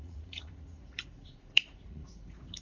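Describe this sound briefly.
A person chewing grapes with the mouth closed: soft, wet, irregular squelches and small clicks.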